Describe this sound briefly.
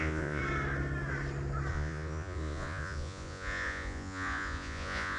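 Crows cawing repeatedly.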